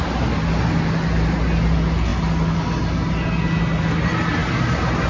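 City traffic noise with a steady low engine hum running underneath.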